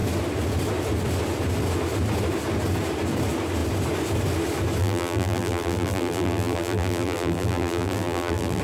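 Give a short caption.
Loud, steady rumbling din of a large packed crowd, with no clear words or tune standing out.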